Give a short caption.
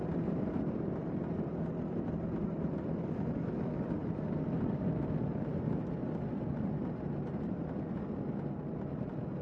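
Kawasaki KLR 650's single-cylinder engine running steadily at highway cruising speed, under a steady rush of wind noise.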